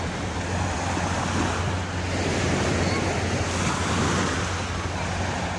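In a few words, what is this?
waves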